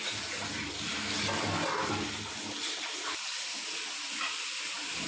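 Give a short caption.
Chopped tomatoes and onions frying in hot oil in a metal kadai with a steady sizzling hiss. A spatula scrapes and knocks against the pan several times.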